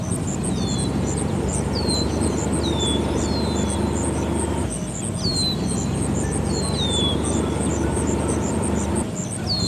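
Birds calling in short falling chirps, one every second or so, over steady high insect chirping and a low steady rumble.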